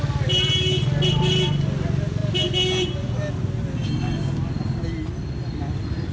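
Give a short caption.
Street-market traffic.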